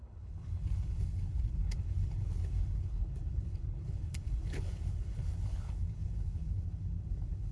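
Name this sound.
car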